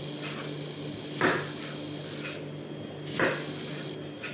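Kitchen knife dicing peeled fresh cucumber on a wooden cutting board: two sharp knocks of the blade on the board about two seconds apart, with fainter cuts between.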